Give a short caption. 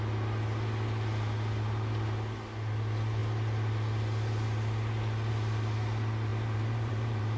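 Challenger MT765C track tractor's diesel engine running steadily under load as it pulls a field cultivator, a loud, even drone with a deep steady hum.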